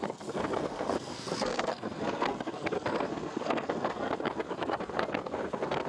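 Wind buffeting the microphone of a camera carried on a moving road bicycle, making a loud, gusty rumble that flutters constantly.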